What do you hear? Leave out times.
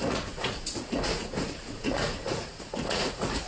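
Slow jumping jacks done barefoot on training mats: a soft thud of feet landing.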